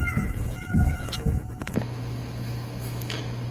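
Handling noise from a hand-held camera being moved around the monitor: soft knocks and rumbles, then two sharp clicks about half a second apart. After the second click a steady low hum carries on to the end.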